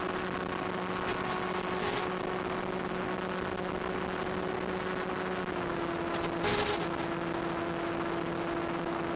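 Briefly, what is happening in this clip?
Electric motor and propeller of a Skywalker FPV plane running at steady cruise throttle, a steady pitched drone heard over the plane's 5.8 GHz video link; the pitch eases slightly lower late on. Short bursts of radio static crackle through it several times where the video signal breaks up close to the receiver.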